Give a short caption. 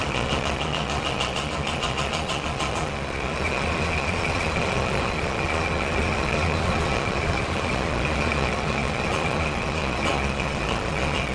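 Diesel locomotive engines running: first the engine of the prototype HST power car 41001 working hard, with a steady high whine over a deep rumble.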